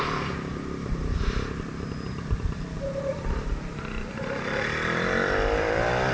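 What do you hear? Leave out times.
WSK 125 motorcycle's single-cylinder two-stroke engine revving.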